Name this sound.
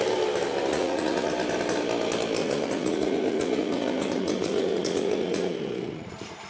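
chainsaw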